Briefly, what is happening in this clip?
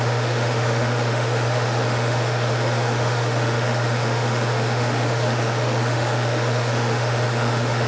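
A running fan: a steady low motor hum under an even hiss of moving air, unchanging throughout.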